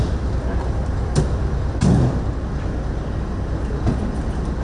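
Steady low rumble of a vehicle engine running, with a few sharp knocks; the loudest thump comes about two seconds in.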